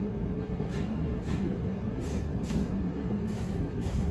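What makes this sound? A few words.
toy forklift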